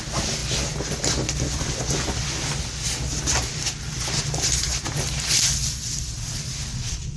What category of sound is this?
Sound effects > Human sounds and actions